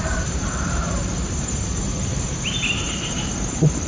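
Insects droning steadily at a high pitch, with a bird chirping faintly a couple of times and a few brief low sounds near the end.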